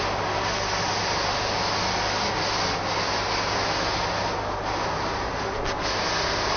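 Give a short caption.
WashTec SoftCare 2 Pro rollover car wash at work: rotating brushes scrubbing over the car body with water spraying, over a steady machine hum.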